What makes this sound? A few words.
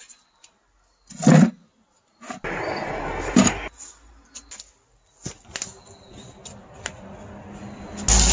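knock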